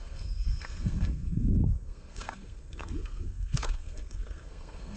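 Water lapping and sloshing against the hull of a small fishing boat, with a louder low rush about one and a half seconds in and a few sharp knocks on the boat.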